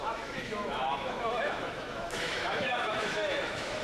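Indistinct chatter of several people in a large hall, away from the microphone. It grows louder and noisier about halfway through.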